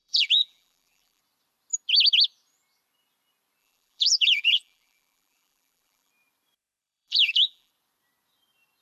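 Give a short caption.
Philadelphia vireo singing.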